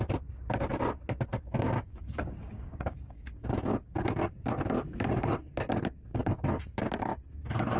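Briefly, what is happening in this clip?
Hand carving gouges cutting and scraping into a turned wooden lamp base, as a series of short, irregular strokes.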